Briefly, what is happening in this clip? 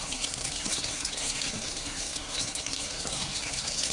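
Kitchen tap running over a sweet potato held in the hands.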